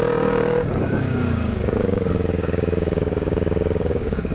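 Motorcycle engine running as the bike rides along, its note changing briefly about a second in and then holding steady.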